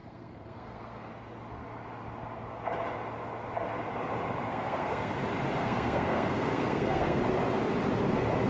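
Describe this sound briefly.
An electric commuter train passing close by, its wheels clattering and clicking over the rail joints, with a whine that falls in pitch as it goes by. The sound builds up, holds loud for most of the pass.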